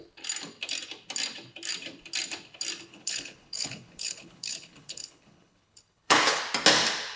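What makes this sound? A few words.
ratchet wrench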